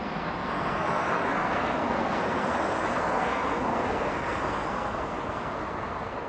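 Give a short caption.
Twin-engine jet airliner on final approach passing low overhead.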